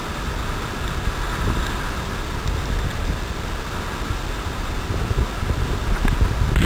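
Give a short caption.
Steady hiss of churning sea water and foam around a kayak.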